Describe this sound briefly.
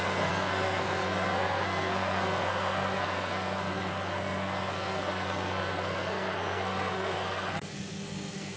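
Self-propelled forage harvester under load, its engine and chopping drum running with a steady drone while it cuts a standing cereal crop for whole-crop silage.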